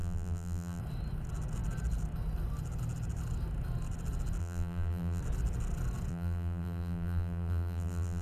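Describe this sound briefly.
Steady low rumble of engine and tyre noise inside the cabin of a car driving on the open road.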